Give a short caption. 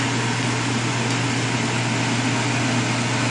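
Steady low hum of a fan motor, with a faint sizzle of rice frying in oil in a pan as it is stirred with a spatula.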